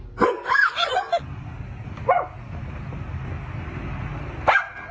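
A dog barking and vocalizing in short calls: a cluster of several about half a second in, one a little after two seconds, and another near the end, over a steady background hiss.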